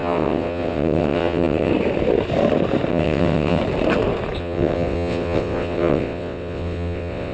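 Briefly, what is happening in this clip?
Wind rushing over an action camera's microphone and skis running on packed snow during a downhill run.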